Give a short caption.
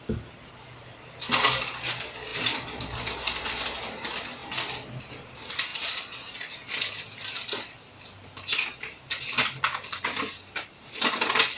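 Rustling and crinkling of a paper instruction sheet and a plastic parts bag being handled, in a string of irregular bursts, with small clinks of brass light-fitting parts on the table.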